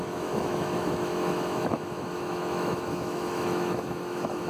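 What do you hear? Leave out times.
115 hp Mercury four-stroke outboard running steadily at planing speed, over the rush of water along the hull and wind across the boat.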